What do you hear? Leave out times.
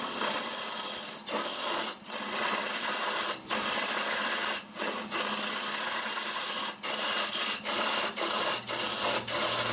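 A wide hand-held scraping tool cutting into a wooden log spinning on a lathe.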